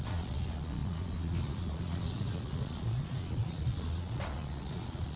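Steady heavy rain falling on leaves and gravel, with runoff streaming from a roof edge, over a low steady hum. A couple of short sharp sounds cut through, about half a second in and again near the middle.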